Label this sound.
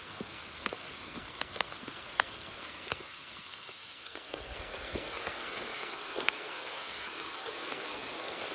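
rain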